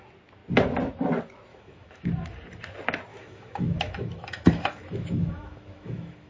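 Clicks and knocks of computer equipment being handled and connected, with a sharp click about four and a half seconds in followed by a steady low hum.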